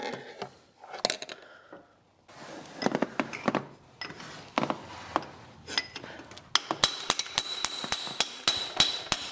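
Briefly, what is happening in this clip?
Hammer knocking a core plug through in a Land Rover 300Tdi diesel engine block.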